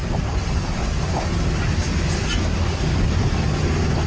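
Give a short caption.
Honda CB500X's parallel-twin engine running steadily as the motorcycle rolls down a rough gravel track, with a few sharp clicks and rattles from the loose surface.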